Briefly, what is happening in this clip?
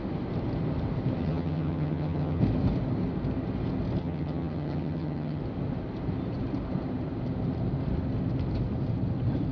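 Car being driven at low speed, heard from inside the cabin: a steady low rumble of engine and tyres.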